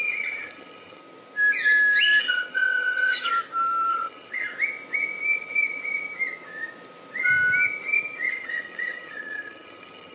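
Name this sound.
cockatiel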